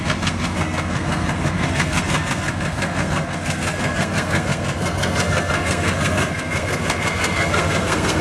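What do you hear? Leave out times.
Several ALCO WDG-3A diesel locomotives working in multiple at the head of a freight train.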